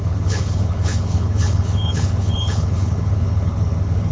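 Semi-truck's diesel engine idling steadily, heard from inside the cab. In the first few seconds come several short hisses and two short high beeps.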